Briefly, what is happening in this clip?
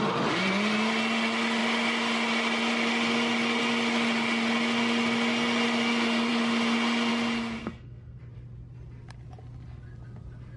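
Oster countertop blender blending milk and bananas into a drink.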